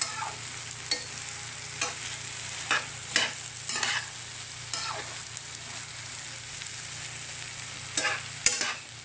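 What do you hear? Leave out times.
Sautéed bitter melon, tomato and egg sizzling steadily in a metal frying pan while a slotted metal spatula stirs it. The spatula scrapes and taps against the pan at irregular moments.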